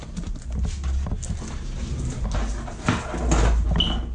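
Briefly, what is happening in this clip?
Unpacking noises: a plastic welding mask and its dark glass filter pane handled over a cardboard box.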